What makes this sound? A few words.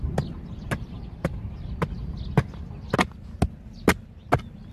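digging tool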